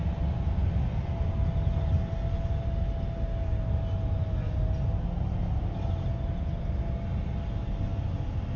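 A cat purring steadily close up as it is stroked: a continuous low rumble.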